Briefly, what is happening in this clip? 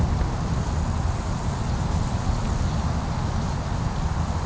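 Steady outdoor background rumble, low and even, with a faint high hiss above it.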